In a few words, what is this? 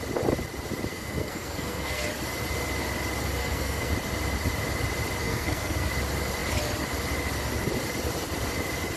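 concrete pump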